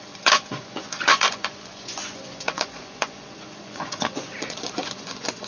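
Scissors snipping off soft, bendy resin drips: a few sharp, faint clicks in the first second and a half, then scattered lighter ticks as the resin pieces are handled.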